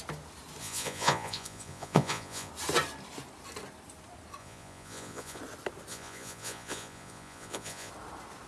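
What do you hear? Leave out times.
Hands handling a Honda Ruckus scooter's metal fuel tank and surrounding parts: scattered knocks, clunks and rubbing.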